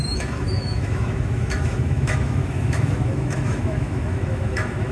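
Metal spatulas scraping and clinking against a large steel cooking pot as food is stirred, a ringing clink every second or so, over a steady low rumble of the street.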